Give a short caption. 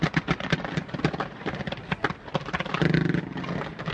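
Fireworks display: a rapid, dense string of bangs and crackles from comets and small shells, with heavier booms several times.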